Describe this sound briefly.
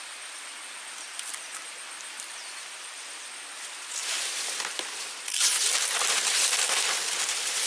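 Dry leaves rustling and crunching as they are handled, in uneven bursts.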